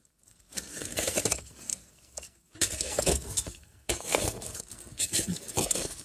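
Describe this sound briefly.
Sand and loose rubble scraping and crunching in irregular bursts, with small clinks, as the cramped sandy passage is dug and crawled through.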